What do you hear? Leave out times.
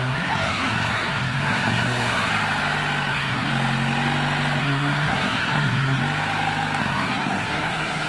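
Holden Colorado ute's engine working through a slippery, rutted mud track.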